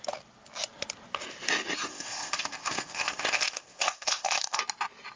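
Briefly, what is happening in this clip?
3D-printed plastic support structure cracking and snapping as it is pushed out of a freshly printed part by hand, with fingers rubbing on the plastic. The snaps are irregular.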